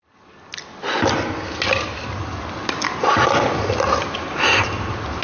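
Ping-pong balls being pushed into a mouth already stuffed with them: irregular sharp clicks as the balls knock against each other and the teeth, with wet mouth squelches between, starting about a second in.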